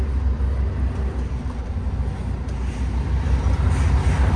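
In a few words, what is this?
truck engine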